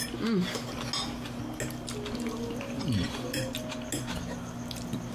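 Metal forks clinking and scraping against a metal baking tray of food, a few sharp clinks spread through. A short vocal sound is heard twice.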